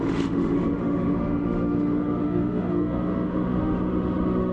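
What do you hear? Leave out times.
Yamaha RX100's two-stroke single-cylinder engine, fitted with a custom expansion-chamber exhaust, pulling on the move. Its pitch climbs steadily.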